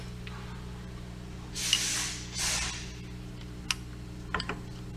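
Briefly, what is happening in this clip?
Metal hand tools clinking and tapping against a rear brake caliper as a seized parking-brake cable retaining clip is pried and knocked loose: irregular sharp clicks.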